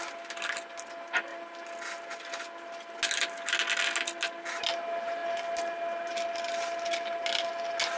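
A screwdriver working on a TV's plastic rear shell: scattered clicks, taps and short scrapes as a screw is undone and a plastic cover is pried at. A faint steady hum runs underneath.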